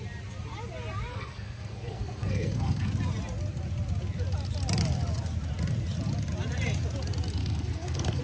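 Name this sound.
crowd chatter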